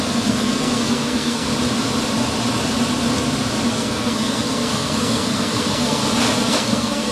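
Steady mechanical drone of a kitchen ventilation fan, with a low hum running through it and a few faint clicks near the end.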